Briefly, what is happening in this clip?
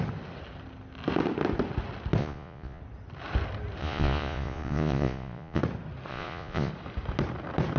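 Aerial fireworks shells bursting in quick succession: sharp bangs in clusters.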